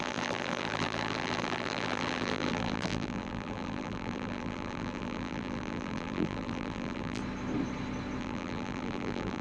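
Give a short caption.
Garbage truck's diesel engine idling steadily in the cab.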